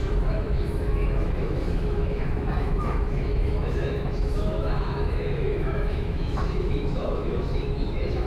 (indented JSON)
{
  "title": "Formosa Boulevard Station, Kaohsiung City - Walking in the station",
  "date": "2014-05-14 07:51:00",
  "description": "Walking in the station",
  "latitude": "22.63",
  "longitude": "120.30",
  "altitude": "13",
  "timezone": "Asia/Taipei"
}